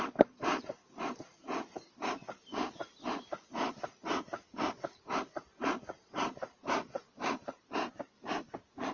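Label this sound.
bee smoker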